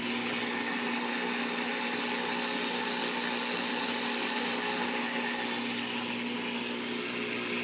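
Reef aquarium equipment running: a steady electric hum from the circulation pumps under a hiss of moving water.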